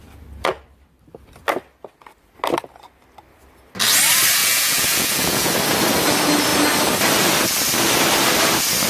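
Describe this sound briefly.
About ten sharp metal knocks as a homemade nail puller works nail heads in a pallet board.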